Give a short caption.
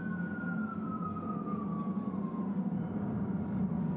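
Air-raid siren winding down.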